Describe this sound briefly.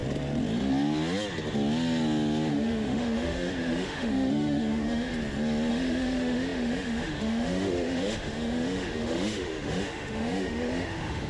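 Off-road dirt bike engine being ridden hard, its revs rising and falling again and again as the throttle is worked and the gears change.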